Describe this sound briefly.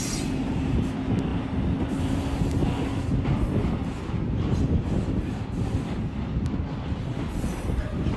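Freight train hauled by an ÖBB Taurus electric locomotive rolling past: a dense rumble and clack of wagon wheels on the rails, with a steady hum for the first part as the locomotive goes by. There are brief high-pitched wheel squeals.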